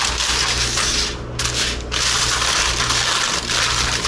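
Aluminum foil crinkling as it is folded and crimped tightly around a small meatloaf pan, in two spells with a short lull about one and a half seconds in.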